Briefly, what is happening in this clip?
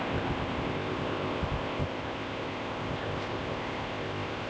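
Boeing 737-800's CFM56 jet engines running steadily at taxi power, a loud whining rush.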